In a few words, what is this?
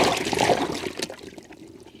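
water splashing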